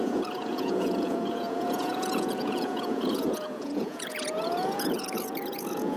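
Road and running noise inside a moving vehicle's cabin, with a steady whine that slowly sags in pitch, then dips and rises again about four to five seconds in.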